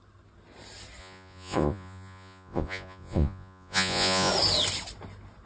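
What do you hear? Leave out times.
Screen-printing work at the bench: a few sharp knocks and clicks from handling the screen frame and print.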